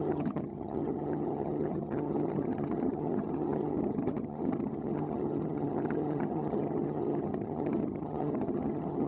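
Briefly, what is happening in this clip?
Wind rushing over the microphone of a bike-mounted action camera as a road bike coasts at about 50 km/h: a steady rushing noise with slight buffeting.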